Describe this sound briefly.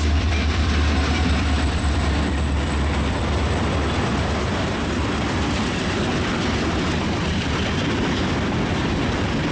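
Freight train passing.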